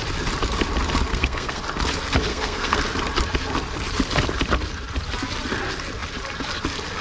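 Mountain bike rolling fast down a leaf-covered dirt trail: tyres crunching through dry leaves and over the ground, with frequent clicks and rattles from the bike, over a steady low rumble of wind on the microphone.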